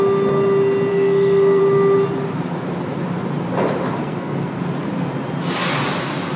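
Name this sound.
metro train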